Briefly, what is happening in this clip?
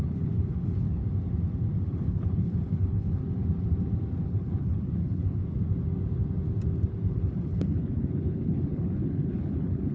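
Airliner cabin noise in flight: a steady, low rush of engines and airflow.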